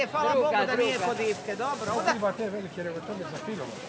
Market Dolac, Zagreb: La joie de vivre
voices from vicinity, socialization thanks to fruits&vegetables
City of Zagreb, Croatia, 24 July 2010